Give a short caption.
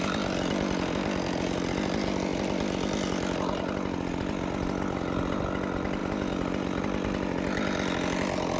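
Two-stroke chainsaw running steadily at high speed, with no break in the engine note.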